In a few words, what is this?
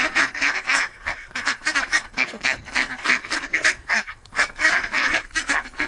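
duck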